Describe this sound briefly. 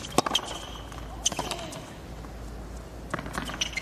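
Tennis rallies on a hard court: sharp racket strikes on the ball and bounces, with shoe squeaks and players' grunts.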